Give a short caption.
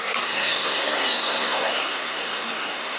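Woodland ambience.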